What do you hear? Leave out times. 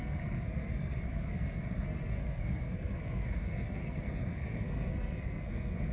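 Inside the cab of a 1999 Jeep Cherokee XJ cruising at about 40 mph: the 4.0-litre straight-six running steadily at around 2,000 rpm, with road noise.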